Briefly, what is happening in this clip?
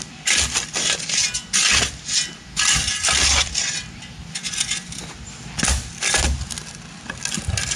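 Irregular short, sharp scrapes and clinks, like stone and metal knocking together, spaced unevenly with brief pauses between them.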